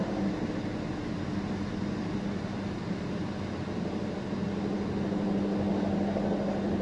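Steady mechanical hum with an even hiss, its low tone growing stronger about five seconds in.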